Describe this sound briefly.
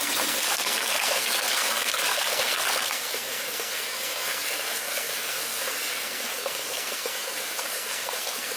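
Steady rush of flowing stream water.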